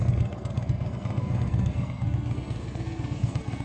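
Harley-Davidson Electra Glide Ultra Limited's Twin Cam 103 V-twin running at idle through Vance & Hines mufflers, a steady low, pulsing exhaust note.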